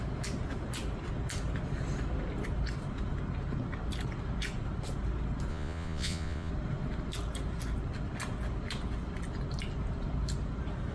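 A person chewing a mouthful of food, with irregular wet, crunchy clicks about one to two a second. A short, louder sound comes near the end.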